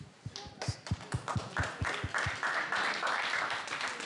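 Audience applauding: scattered single claps at first, thickening into a short spell of applause about two seconds in, then dying away near the end.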